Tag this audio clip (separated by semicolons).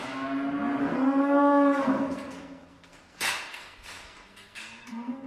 2020; Cows; Farm; Jylland; Metalic; Stable